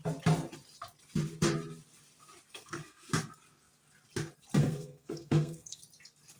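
Soup boiling in a large covered stainless-steel stock pot: irregular bubbling bursts.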